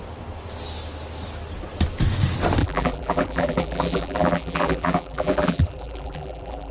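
A cat's claws and paws scraping and scuffling on a corrugated cardboard scratcher: a quick, irregular run of rasping scratches lasting about four seconds in the middle.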